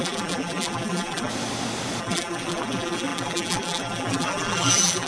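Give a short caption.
1986 Kuraki KV-1000 vertical machining center running a program: a steady machine hum, with a few short high whines and clicks.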